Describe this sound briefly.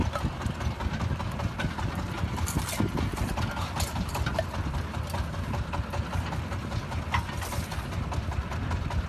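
Small fishing boat's engine running steadily, with occasional sharp knocks and clatter of drink cans and conch shells on the trap line being hauled aboard onto the deck.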